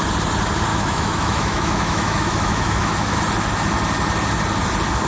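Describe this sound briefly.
Morbark 3200 horizontal track grinder running, its large diesel engine droning steadily at a constant pitch while it grinds brush.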